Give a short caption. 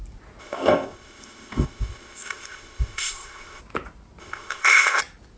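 Small plastic toy containers handled and opened by hand: scattered plastic clicks and taps.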